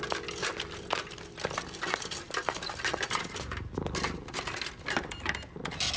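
Tin cans clinking one after another as they are unloaded from a wire trolley onto a shop counter: a quick, irregular run of metallic clicks and clatters.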